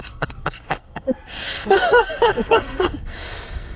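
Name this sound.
laughter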